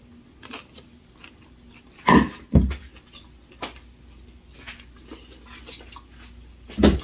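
A person eating seafood: faint chewing and small mouth clicks, broken by sudden thumps about two seconds in, again half a second later, and once more near the end.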